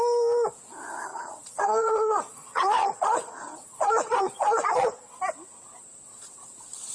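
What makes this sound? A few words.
dog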